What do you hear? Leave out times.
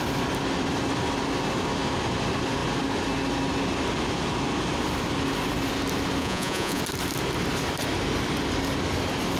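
West Midlands Railway electric multiple unit at the platform giving a steady electrical hum with a held low tone.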